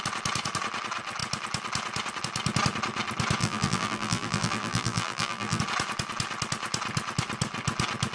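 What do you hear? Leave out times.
Kerzel hit-and-miss model engine, a small spark-ignition single-cylinder engine on petrol, running fast with steady rapid firing and no missed beats, its stiff governor not yet working. Its new, tight gears are noisy, giving a steady clatter.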